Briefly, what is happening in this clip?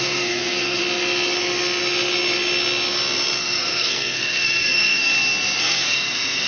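Table saw running and ripping birch plywood into strips, a steady blade hum under the cutting noise.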